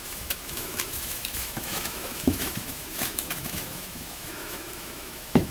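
Pug puppies scuffling and pawing at each other on a fleece blanket: faint scattered soft taps, with two louder knocks about two and a half seconds in and near the end.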